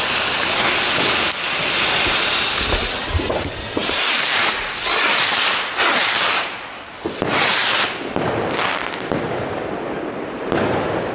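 Several firework rockets of the Magnum Apollo Rockets assortment lit together: their fuses hiss, then the rockets take off one after another with loud rushing whooshes from about four to nine seconds in. Sharp cracks of the bursts follow in the last few seconds.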